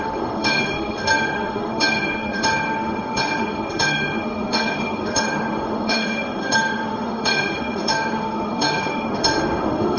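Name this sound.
crossing bell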